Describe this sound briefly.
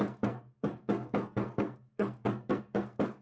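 Steel-faced shoemaker's hammer striking leather over a cutting mat, flattening an opened back seam.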